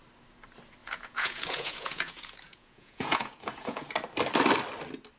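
Rustling and crinkling of packaging and plastic toy parts as a pink plastic piece is pulled out of a cardboard box, in two stretches about a second and a half and two seconds long.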